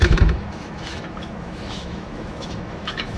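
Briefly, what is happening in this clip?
Metal guard clamps and hardware clinking and knocking as they are handled and fitted around a suspension arm.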